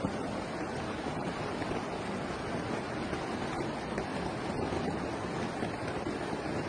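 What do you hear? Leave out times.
Fast-flowing muddy floodwater rushing along a street in a strong current: a steady, unbroken noise of water.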